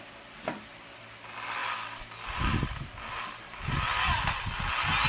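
Electric drill with a paddle-mixer attachment, preceded by two short knocks in the first second. The drill starts about one and a half seconds in, its motor whine rising and dipping as the paddle churns water in a plastic bucket. From about four seconds in it runs steadily at speed.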